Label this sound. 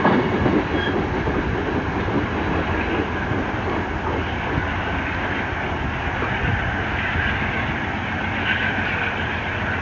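passenger train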